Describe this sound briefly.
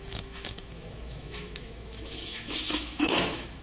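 Handling sounds of a tissue-paper flower being set into a glass bottle vase.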